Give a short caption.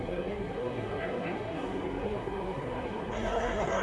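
Singapore MRT Circle Line train running in the tunnel, heard from inside the carriage as a steady rumble of wheels and running gear.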